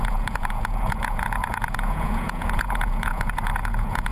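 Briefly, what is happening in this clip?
Polaris RZR 800 side-by-side's twin-cylinder engine running steadily under way, heard from onboard. Over it runs a dense, continuous clatter of rattles and jolts.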